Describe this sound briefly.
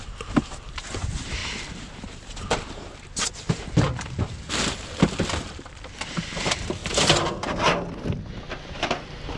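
Trash being rummaged and shifted inside a metal dumpster: cardboard, plastic bags and wooden pallet boards rustling, scraping and clattering, with irregular knocks and crunches.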